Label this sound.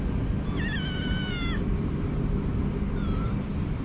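cat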